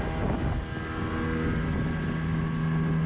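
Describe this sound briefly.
Tohatsu 9.8 hp short-shaft outboard running at speed, driving a small inflatable boat, with water rushing and wind on the microphone.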